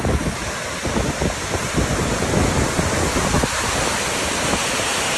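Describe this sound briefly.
Big storm surf breaking and washing in foam below a pier, a steady rushing wash, with gusts of wind buffeting the microphone in irregular low thuds.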